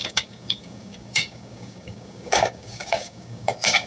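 Scattered light clicks and taps of Glock 40 pistol parts handled during reassembly: the recoil spring assembly and barrel going into the slide, and the slide being set back onto the frame, with a quicker run of clicks near the end.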